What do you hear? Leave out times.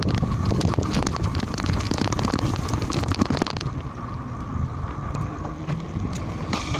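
Bicycle rattling and jolting as it coasts downhill over a bumpy grass track, with wind on the microphone.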